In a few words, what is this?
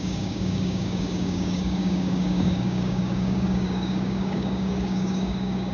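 motor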